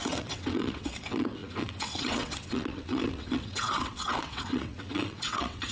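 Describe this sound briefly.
Hard ice cubes being bitten and chewed.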